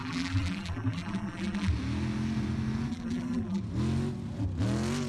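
Mud-drag racer's engine launching at full throttle, loud from the first instant, with a heavy rushing noise over it. Its revs hold and waver, then dip and climb sharply several times near the end as it churns through the mud pit.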